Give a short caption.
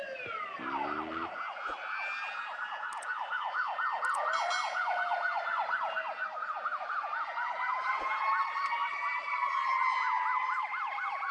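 Siren-like wail.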